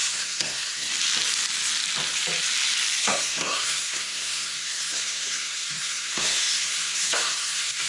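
Apple slices and chopped bacon frying with a steady sizzle in two cast-iron skillets, while a wooden spatula stirs and scrapes the apples, with a scatter of light knocks against the pan.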